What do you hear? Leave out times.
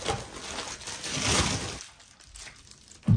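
A soundbar's white protective wrap crinkling and rustling as it is slit with a knife and pulled away by hand.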